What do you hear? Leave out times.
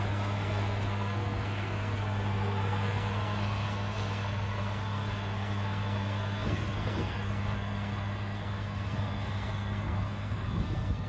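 CLAAS self-propelled forage harvester running steadily under load, chopping maize and blowing it into a trailer: a constant deep engine and chopper drone.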